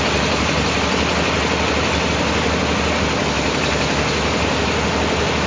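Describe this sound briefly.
Engine-driven rice thresher running steadily.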